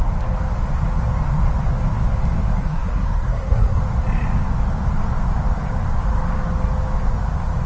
Moorlinse, Berlin Buch - near the pond, ambience
22:52 Moorlinse, Berlin Buch